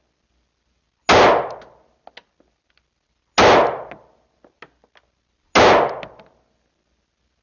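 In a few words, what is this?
pistol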